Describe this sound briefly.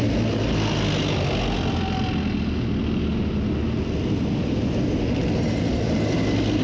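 A column of Leopard 2 main battle tanks driving past, their V12 diesel engines running with a loud, steady low drone.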